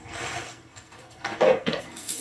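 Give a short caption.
Wooden kitchen cabinet doors opened and shut, with things knocked about as they are taken out.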